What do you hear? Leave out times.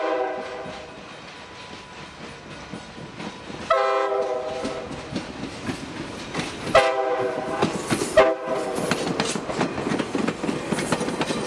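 VIA Rail Budd Rail Diesel Car passenger train sounding a series of horn blasts as it approaches.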